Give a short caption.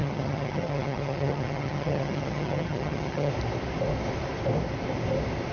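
Passenger train running along the track, heard from inside the carriage: a steady rumble of the wheels on the rails.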